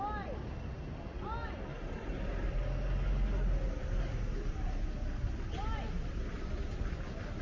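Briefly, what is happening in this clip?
Street ambience in a busy pedestrian shopping street.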